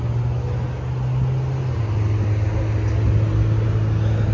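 Steady drone of road traffic from cars passing on a highway, with a low hum running under it.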